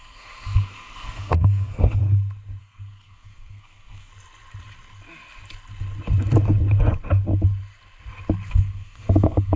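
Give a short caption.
Muffled underwater sound of a spearfisher swimming: water surging and sloshing against the camera in uneven waves.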